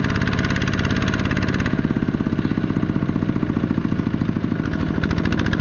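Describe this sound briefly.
Single-cylinder diesel engine of a two-wheel walking tractor running under load as it drags a loaded trailer through sticky mud.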